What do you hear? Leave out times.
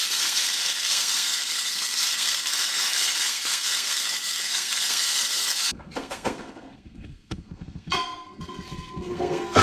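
Arc welding on steel.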